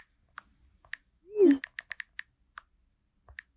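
Keyboard typing clicks in quick bursts, with a short pitched message-alert tone falling in pitch about a second in.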